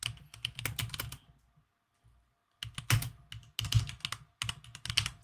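Gaming mechanical keyboard being typed on: quick runs of keystroke clicks, with a pause of about a second and a half near the middle.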